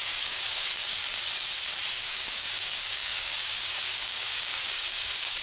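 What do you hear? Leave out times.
Food frying in a hot pan: a steady, high sizzle with fine crackling.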